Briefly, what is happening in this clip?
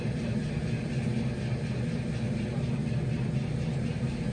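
Red-hot forged sledgehammer head being quenched under a stream of water to harden it, sizzling and crackling as steam boils off.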